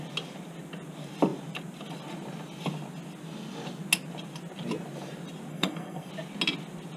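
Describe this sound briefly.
Metal-on-metal clicks and taps from a flathead screwdriver working a C-clip onto a metal intake pipe in a car's engine bay: about eight sharp clicks at irregular intervals, over a steady low hum.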